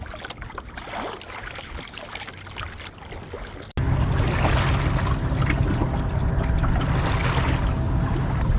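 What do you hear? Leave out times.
Water trickling and lapping along the hull of a small sailing dinghy moving under sail in light wind.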